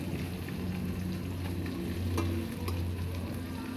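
Pork hocks frying in oil with onions in a metal wok, sizzling steadily as a metal ladle stirs them, with a couple of faint knocks of the ladle on the wok. A steady low hum runs underneath.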